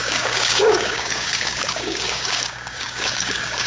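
Splashing of someone wading through shallow floodwater, with a few short whining calls, the loudest about a second in and another around two seconds.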